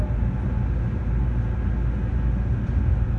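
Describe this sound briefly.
Inside an E217-series electric commuter train pulling out of a station and gathering speed: a steady low rumble of the car running.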